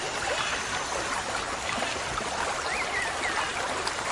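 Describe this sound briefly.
Natural outdoor ambience.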